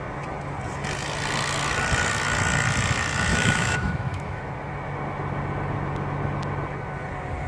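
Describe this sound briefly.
Bucket truck engine running steadily with a low hum.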